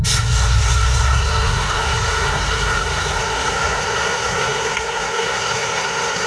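BlendJet portable blender motor switched on and running at a steady whirring hum, whipping instant coffee, sugar and water into foam. It starts about a quarter second in, with a short click about five seconds in.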